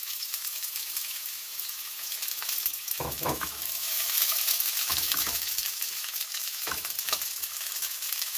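Sliced onion sizzling and crackling in hot olive oil in a preheated nonstick wok, starting abruptly as the onion hits the oil.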